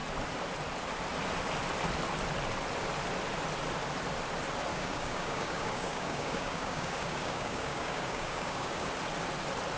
Březinovy sady, Jihlava, Česko - plameňáci v noci
zoo pozdě večer, občas se ozve nějaká šelma, ale hlavně plameňáci nemůžou usnout